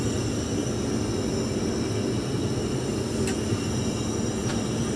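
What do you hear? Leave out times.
Steady airliner cabin noise heard inside the aircraft lavatory: a constant rumble and hiss with a low hum.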